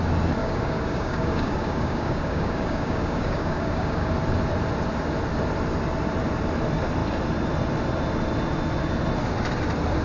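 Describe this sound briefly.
A bus's engine running, with steady road and tyre noise, heard from inside the passenger cabin as the bus drives along.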